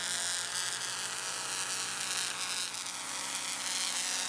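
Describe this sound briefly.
Backpack leaf blower engine running at high speed.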